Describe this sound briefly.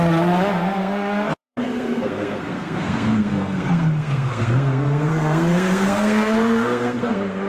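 Rally cars passing one after another in short cuts, each engine note climbing and dropping as the car brakes, turns and accelerates hard away through the gears.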